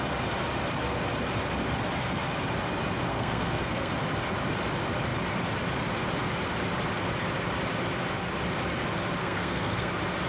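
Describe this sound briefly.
Rhaetian Railway rotary snow blower Xrotmt 95403 at work: a steady loud engine and rotor noise as it clears the track and throws snow, with a faint high whine running through it.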